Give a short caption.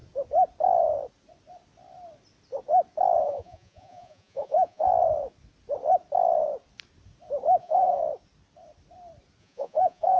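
Spotted dove cooing close by.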